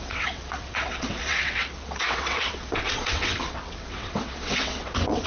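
Scattered soft sniffs, rustles and small clicks from a dog nosing and pawing at a person's hand, begging for food, with two dull knocks: a faint one about three seconds in and a louder one about five seconds in.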